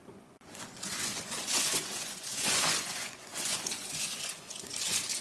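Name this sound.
plastic bag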